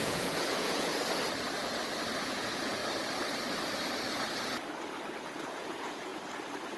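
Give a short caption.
Rushing water of a stream tumbling over a waterfall: a steady full hiss that jumps abruptly louder and softer several times as the shots change.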